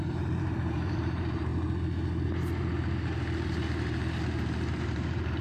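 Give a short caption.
Tractor's diesel engine running steadily close by, a low, even drone with no change in speed.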